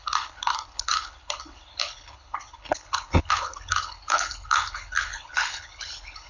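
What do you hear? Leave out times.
Raw rice grains crunched in the mouth, in quick sharp clicks.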